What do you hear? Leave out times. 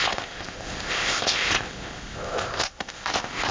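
Plastic blister pack with a cardboard backing card being handled and turned over: crinkling plastic with irregular clicks and taps, broken by two brief drops to silence.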